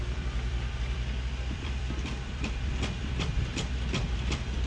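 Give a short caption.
Bulldozer's diesel engine running steadily.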